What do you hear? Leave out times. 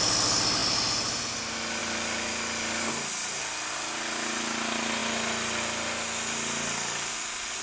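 Milling machine spindle running at about 850 RPM, its cutter taking a conventional cut in annealed A2 tool steel. A steady hum with a high cutting hiss.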